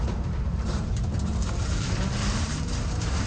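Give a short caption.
Stock car engine running hard during a rallycross heat, with a constant hiss and crackling spatter over it.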